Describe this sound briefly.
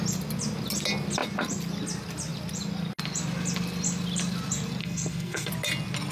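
Eating sounds: chopsticks clicking against a bowl.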